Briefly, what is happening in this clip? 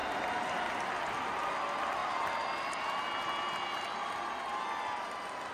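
Basketball arena crowd cheering, clapping and shouting.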